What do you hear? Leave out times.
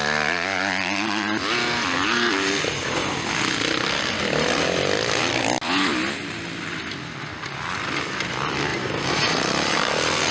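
Motocross bike engines revving hard as riders race, the pitch repeatedly rising and falling with throttle and gear changes.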